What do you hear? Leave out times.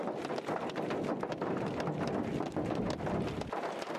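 Large hailstones from a supercell thunderstorm pelting the ground, a dense, continuous clatter of sharp impacts over a steady hiss.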